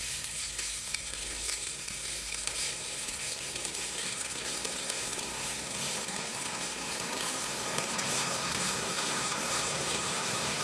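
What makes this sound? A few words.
welding arc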